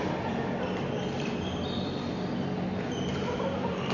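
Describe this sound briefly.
Badminton rally in a large echoing hall: several sharp racket-on-shuttlecock hits and short squeaks of shoes on the court floor, over a steady low hum and distant voices from other courts.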